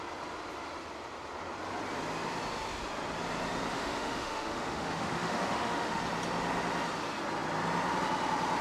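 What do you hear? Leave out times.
Diesel engine of an 8x8 trial truck working hard under load, its revs rising and falling as it crawls up a steep dirt bank.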